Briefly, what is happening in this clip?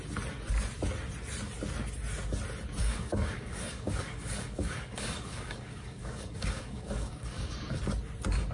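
Hands kneading and rounding balls of soft bread dough on a marble countertop.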